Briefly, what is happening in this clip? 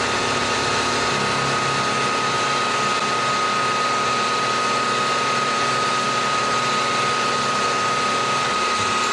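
Milling machine spindle running a 1.5-inch indexable face mill across an aluminium block: a continuous cutting noise with a steady high whine, holding an even level throughout.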